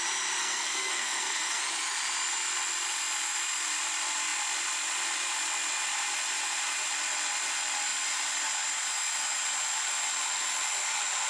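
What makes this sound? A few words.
jigsaw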